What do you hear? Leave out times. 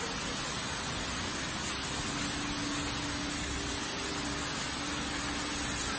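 Fast, muddy floodwater rushing down a concrete channel, a steady, unbroken rush of water noise.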